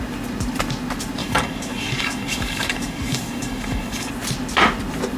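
Tarot cards handled on a table: faint rustling and ticks over a low room hum, with a sharp click about a second in and a louder sharp knock near four and a half seconds in.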